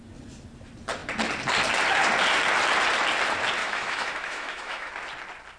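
Audience applauding. The clapping starts about half a second in, swells quickly to its loudest, then gradually dies away toward the end.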